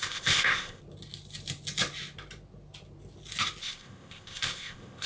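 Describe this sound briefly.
Kitchen knife dicing an onion on a plastic cutting board.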